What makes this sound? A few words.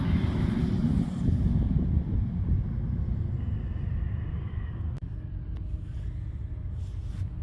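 wind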